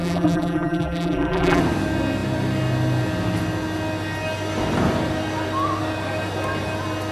avenue de lAérodrome de, Toulouse, France - The Minotaur
The Minotaur
A moving architectural structure, the Minotaur is able to carry up to 50 people on its back for daily excursions in the Montaudran district. He gallops and rears, goes to sleep and handles objects. He incarnates life and provides a different perspective on places through his movements.
Captation : Zoom H4n
France métropolitaine, France, 30 May 2021